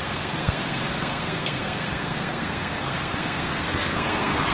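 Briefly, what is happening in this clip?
A motor vehicle passing by.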